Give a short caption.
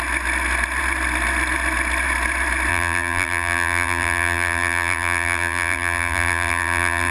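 Drag-racing motorcycle's engine idling steadily.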